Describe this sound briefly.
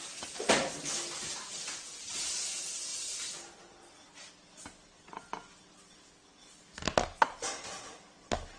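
Metal spoon clinking and scraping on a plate while grape leaves are filled with rice and rolled by hand.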